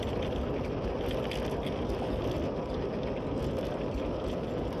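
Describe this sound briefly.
Motorcycle being ridden on a road: steady engine and road noise with wind on the microphone, broken by short knocks and rattles.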